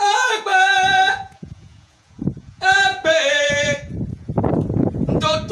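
A voice chanting two long held notes, each a little over a second long, about three seconds apart; the second steps down in pitch partway through. Rougher, noisier vocal sounds follow near the end.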